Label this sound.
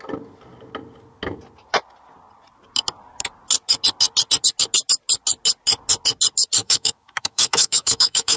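ratchet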